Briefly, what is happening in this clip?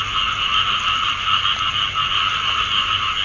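A dense chorus of frogs calling without a break.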